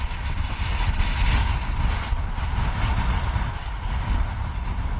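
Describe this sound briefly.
Wind buffeting the microphone.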